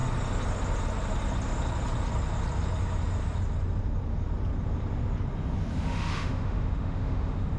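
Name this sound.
truck engine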